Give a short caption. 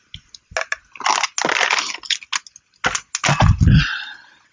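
A paper hot chocolate packet crinkling and tearing as it is opened and emptied into a cup, in irregular crackly bursts with scattered clicks.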